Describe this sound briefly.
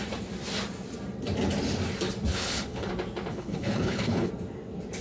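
Kitchen handling clatter: irregular knocks and bangs of an oven door and a metal baking pan as the baked bread pizza is taken out of the oven.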